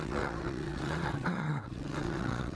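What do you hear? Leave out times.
Pit bike engine revving up and down as the bike is ridden down a slope and across rough dirt, its pitch rising and falling with the throttle.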